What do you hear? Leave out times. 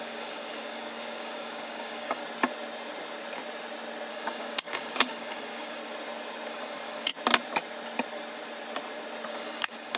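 Screen mesh and wooden frame parts being handled on a workbench.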